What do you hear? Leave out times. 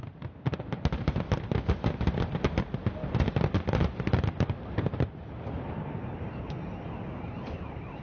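Fireworks display.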